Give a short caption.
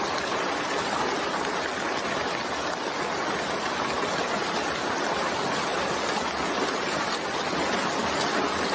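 Steady rain pouring onto a wet surface: a dense, even hiss of countless drops with no pauses.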